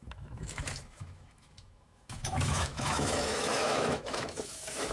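Hands handling small hardware on a tabletop: irregular rustling, scraping and clicking, which grows denser and louder a little over two seconds in.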